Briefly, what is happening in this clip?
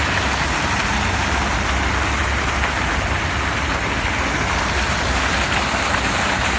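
Steady rush of falling water from a man-made garden water feature.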